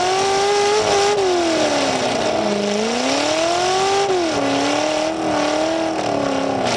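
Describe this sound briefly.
Full-size demolition derby car's engine, loud through two open exhaust stacks sticking up through the hood, revving up and dropping back again and again as it drives.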